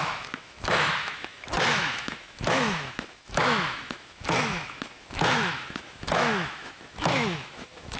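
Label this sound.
hammer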